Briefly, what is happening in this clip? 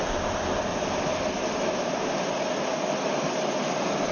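Steady rush of water pouring through a small concrete spillway, an even, unbroken noise.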